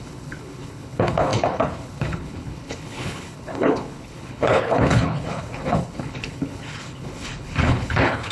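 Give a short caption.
Kitchen handling sounds: irregular clinks and knocks of a glass bowl, spoon and jars being handled and set down on a countertop, with a few louder bursts of clatter.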